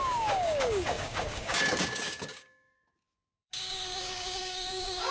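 Small quadcopter drone's propellers buzzing while a single whistle slides steadily down in pitch over about two seconds, followed by a short clatter about one and a half seconds in. After a second of dead silence, another drone's steady whine starts.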